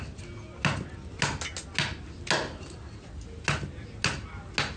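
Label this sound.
whetstone and hammer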